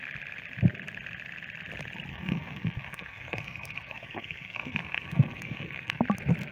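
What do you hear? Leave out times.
Dolphin clicks and short buzzing click trains, recorded underwater through a phone in a plastic case, over a steady underwater hiss. Several dull low knocks come through.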